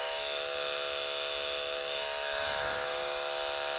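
Andis electric pet clipper with a #30 blade running at a steady buzz while it trims hair from between a dog's paw pads.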